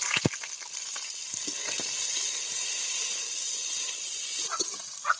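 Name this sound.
frying food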